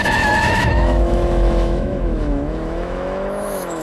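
Car tyres squealing in a burnout for about the first second, then a car engine revving, dipping and rising in pitch as it slowly fades, with a brief high shimmer near the end.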